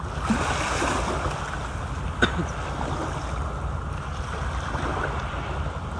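Steady wind noise on the microphone over small waves lapping at the foot of a concrete seawall, with a single sharp click about two seconds in.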